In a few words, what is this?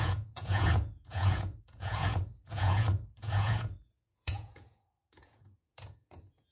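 file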